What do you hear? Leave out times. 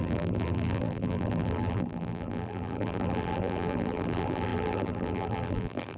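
Indian Railways passenger coach of the Dehradun–Kathgodam Express running at speed, heard from its open doorway: wheels clickety-clacking over the rail joints under a steady running noise.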